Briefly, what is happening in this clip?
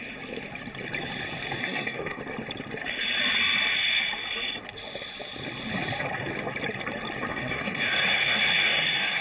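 Scuba diver breathing through a regulator, heard underwater.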